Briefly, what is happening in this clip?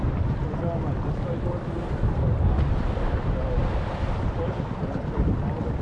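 Steady wind buffeting the microphone over water rushing and splashing along the hull of a Precision 185 sailboat heeled under sail through choppy water.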